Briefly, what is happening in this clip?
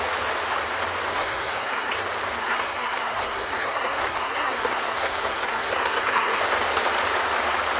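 Rain falling steadily on a Perspex shed roof: a dense, even patter on the plastic sheeting with single drops ticking through it.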